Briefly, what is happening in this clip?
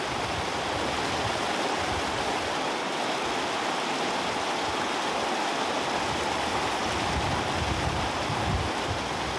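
Rushing mountain stream: a steady, loud hiss of fast-flowing water.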